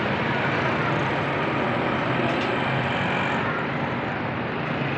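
Steady, loud rushing noise with a faint low hum, unbroken and without clear separate events.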